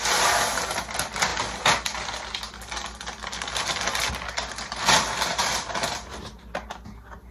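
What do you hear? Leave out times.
Dry puffed-wheat cereal poured from a crinkly plastic bag into plastic bowls: a rattling patter of puffs landing, in a few long pours with a short pause between them.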